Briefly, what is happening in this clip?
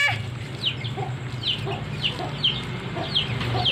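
Young chicks peeping.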